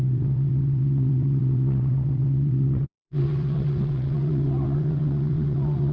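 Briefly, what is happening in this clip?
Motorboat engine running at steady towing speed, a loud drone mixed with rushing wake water.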